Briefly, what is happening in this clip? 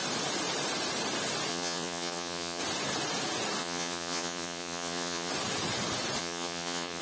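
Small waterfall pouring down stepped rock ledges into a shallow rocky pool: a steady, even rush of falling water.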